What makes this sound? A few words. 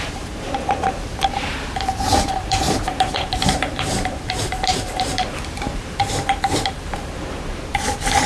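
paint roller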